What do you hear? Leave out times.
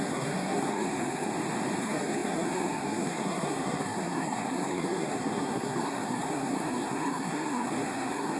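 Heavy storm-surge surf breaking and washing up a long beach: a steady rush of water that swells and eases slowly as the waves come in.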